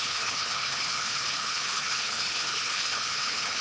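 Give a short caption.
Riding lawn mower's engine running at a steady speed as the mower drives along, an even drone that does not change.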